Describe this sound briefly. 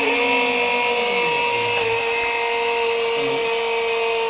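Pneumatic air drill mounted in a drilling stand, running steadily as its bit bores into a metal plate: a steady whine over a hiss of air.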